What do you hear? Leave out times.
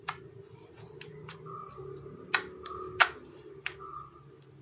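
Slime being kneaded and squeezed by hand, giving irregular sticky clicks and small pops as air pockets burst.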